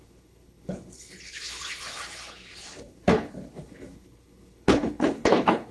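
Almond milk pouring from a glass measuring jug into a plastic blender jar for about two seconds, then several sharp knocks as the jug and jar are handled and set down on the countertop.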